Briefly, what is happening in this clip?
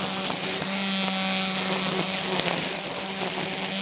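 EGO Power+ carbon-shaft cordless string trimmer running at full speed, its twisted line whirring as it cuts tall grass. A steady whine that holds its pitch under the load and does not slow down.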